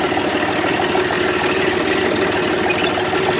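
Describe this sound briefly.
Green farm tractor's engine running steadily, heard from the driver's seat as the loader tractor is driven over dirt.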